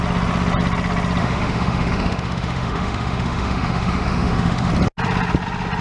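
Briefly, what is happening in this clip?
1964 Deutz D15 tractor's single-cylinder air-cooled diesel engine running steadily under load while it pulls a plough through the soil.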